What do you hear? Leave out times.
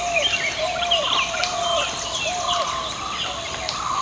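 Morning forest chorus: many birds calling in a dense, continuous chatter of short repeated notes, over a faint steady high insect drone.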